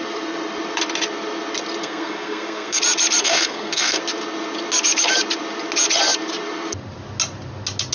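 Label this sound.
drill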